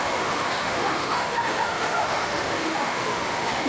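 Audience applause, a steady spread of clapping with some laughter mixed in.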